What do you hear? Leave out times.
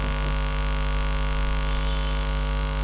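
Steady electrical mains hum, a buzz made of many even tones layered over a hiss, holding level throughout.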